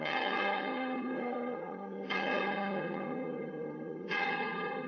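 Church bells ringing, with three strikes about two seconds apart, each ringing on and fading over a steady lower hum.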